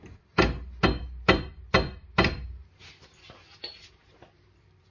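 Rubber mallet tapping a brake pad retaining pin into a 6-piston Brembo caliper: five sharp blows about half a second apart, stopping about two and a half seconds in, followed by a few faint small clicks.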